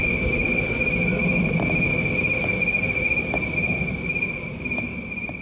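Crickets trilling in one steady, high, unbroken tone, with a few faint ticks; the sound fades out near the end.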